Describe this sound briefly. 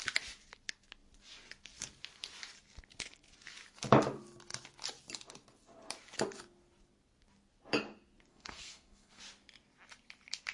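Foil pouch of wet cat food crinkling as it is handled and squeezed out, with ceramic bowls knocking and clinking, in irregular bursts.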